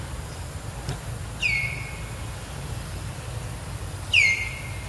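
An animal calls twice, about three seconds apart. Each high call drops quickly in pitch and is then held for about half a second, the second a little louder. A low steady rumble runs underneath.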